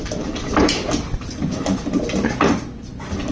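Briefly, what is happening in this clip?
A Belgian Malinois picking up and handling his food bowl.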